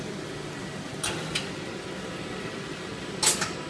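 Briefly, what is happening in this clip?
Kallfass Universa 400 shrink-wrapping side sealer running with a steady mechanical hum, broken by several short, sharp hissing clacks, mostly in pairs, from its sealing and film-handling action as packs pass through.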